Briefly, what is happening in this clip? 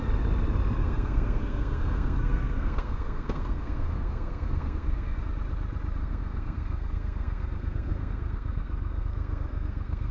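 Triumph Scrambler 1200 XC's 1200 cc parallel-twin engine running under way, mixed with wind rush on the microphone.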